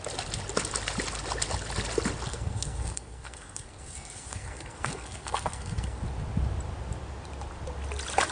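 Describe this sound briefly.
River water splashing and sloshing in irregular bursts as a hooked small wild brown trout is played and taken in hand at the water's surface.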